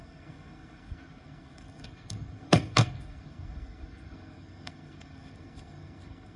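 A metal hand trowel set down on a glass tabletop: two sharp knocks close together about two and a half seconds in, with faint taps from handling plastic yogurt pots and potting soil around them.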